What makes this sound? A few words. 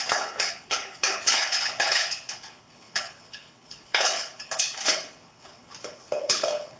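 handling clatter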